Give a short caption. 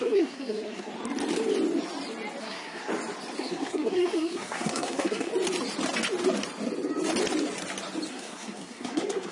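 A flock of domestic pigeons cooing continuously, low overlapping coos one after another, with a few sharp scuffs or clicks among them.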